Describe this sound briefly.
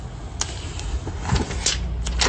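Clear plastic protective film being peeled off a wireless charger pad and handled.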